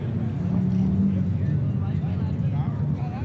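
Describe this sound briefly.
A vehicle engine running steadily at low revs, with people talking nearby.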